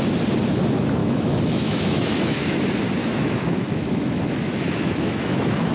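Wind buffeting the microphone over surf breaking on a steep shingle beach, a steady low rumble with a hiss that swells about two seconds in as a wave washes up the stones.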